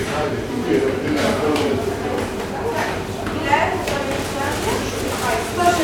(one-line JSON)
{"title": "Poznan, Jana III Sobieskiego housing estate - long line at the bakery", "date": "2014-04-18 10:45:00", "description": "waiting in a long line at the baker's shop. the place was very busy that day due to Easter. plenty of people getting bread for holidays. shop assistants explaining the different kind of breads to customers and taking orders.", "latitude": "52.46", "longitude": "16.91", "altitude": "102", "timezone": "Europe/Warsaw"}